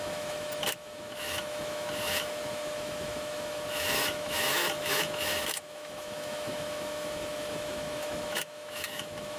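Suit cloth rustling and rubbing in several short bursts as a jacket sleeve and its lining are handled and slid under the presser foot of an industrial sewing machine, over a steady faint hum with one constant tone.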